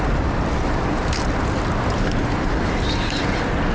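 Steady wind rumbling on the microphone over light water sounds around a kayak, with a few faint clicks about a second apart.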